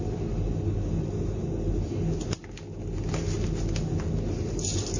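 Crushed biscuit crumbs and ground hazelnuts scattered by hand onto a cream-topped baking tray: faint rustles and a few light clicks, with a short rustle near the end, over a steady low hum.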